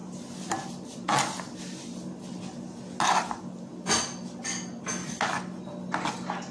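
A metal spoon scraping and knocking against a cutting board as it mixes diced tomato and onion, in about eight short separate strokes.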